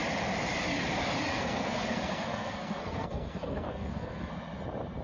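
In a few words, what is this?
train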